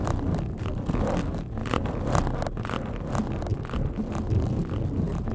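A ladybird beetle's feet ticking and scratching on a hard surface, picked up close and heavily amplified: irregular sharp clicks, several a second, over a steady low rumble of boosted microphone noise.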